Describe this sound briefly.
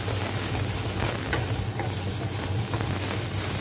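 Celery strips, garlic and tofu sizzling in hot oil in a wok while a wooden spatula stirs and scrapes them, with a few sharp taps of the spatula against the pan.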